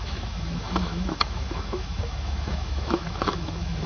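A few light, sharp knocks and rustles as a young macaque scrambles through dry leaves onto a plastic mesh waste basket, over a steady low hum.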